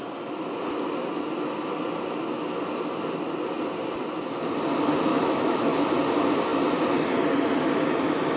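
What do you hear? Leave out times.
Stationary Tobu 70090-series electric train's underfloor electrical equipment running.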